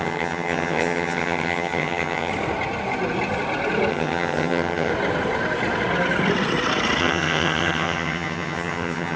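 Model diesel locomotive hauling a train of goods vans along the layout, with a steady engine-like drone and running noise that swells a little partway through.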